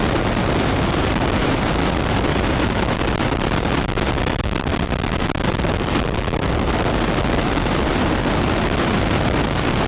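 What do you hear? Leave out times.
Go-kart engine running at racing speed, heard from onboard the kart: loud and steady, a dense, noisy sound with no clear pitch.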